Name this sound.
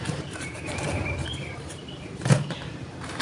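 plastic strips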